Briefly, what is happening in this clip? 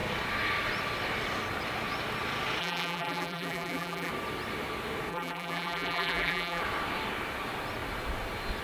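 Distant jet airliner on final approach: the CFM56 turbofan engines of a Boeing 737-800, a steady rumble with a faint steady whine.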